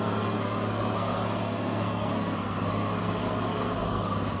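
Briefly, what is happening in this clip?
The Cummins 5.9 six-cylinder diesel of a 1997 Dresser TD12-CXP crawler dozer running under load while it pushes dirt.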